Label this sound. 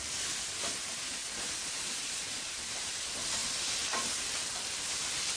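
frying food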